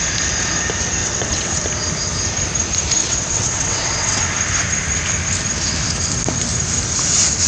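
Insects chirping steadily in a high, pulsing trill, with one sharp click near the end.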